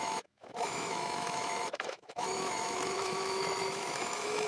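Sailrite sewing machine running, stitching sailcloth panels together: a steady motor whine with the needle working, stopping briefly about half a second in and again around two seconds, then running on.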